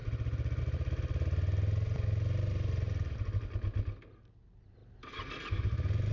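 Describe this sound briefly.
Kawasaki Ninja 250R's small parallel-twin engine running on a ride, mixed with wind noise over the helmet microphone.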